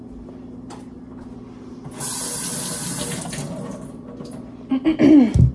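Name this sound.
water tap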